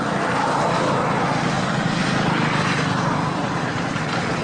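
Engine noise of a passing motor vehicle, swelling to its loudest about halfway through and then fading.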